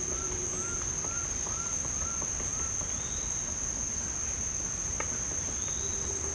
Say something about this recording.
Soundscapes > Nature
Panamanian jungle in the rain howlers and birds
Howler monkey roars echo off a canyon as thunder booms from an approaching rainstorm.
rain, rainforest, monkey